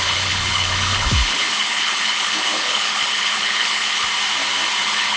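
TIG welding arc on steel tubing, a steady hiss with a thin high whine in it. A low hum underneath cuts off about one and a half seconds in.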